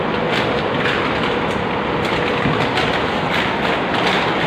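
Steady shop background noise with a faint hum, and scattered light clicks and rustles at intervals.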